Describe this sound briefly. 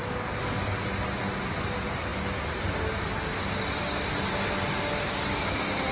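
Steady, even rumbling noise with no distinct events, typical of a large hangar's background hum.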